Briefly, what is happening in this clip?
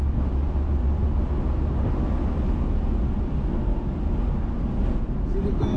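Audi RS3 cruising steadily, heard from inside the cabin: a low, even rumble of engine and road noise with no marked revs or gear changes.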